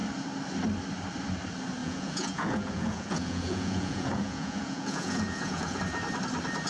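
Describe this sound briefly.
Huina RC toy excavator working: a steady engine-like hum with a thin high motor whine that comes and goes as the arm moves.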